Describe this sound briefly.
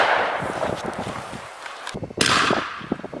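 FPAS 15 'Kanonada' mortar firework shells launching and bursting.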